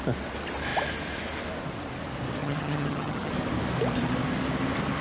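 Wind buffeting the microphone by the river, with a low steady hum underneath that grows slowly louder from about halfway.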